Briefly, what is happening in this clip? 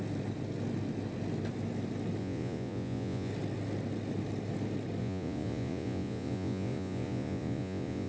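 A de Havilland Mosquito's two Merlin V12 engines idling on the ground, propellers turning, with a steady, unchanging drone.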